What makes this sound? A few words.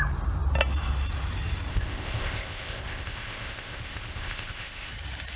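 sizzling meat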